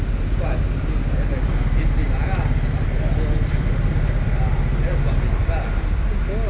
Ciaotou Sugar Refinery, Kaohsiung City - Under the tree
Rest in the park area, Sound from Transit Station, Hot weather